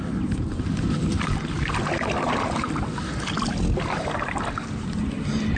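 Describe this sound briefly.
Gear being handled aboard a plastic fishing kayak.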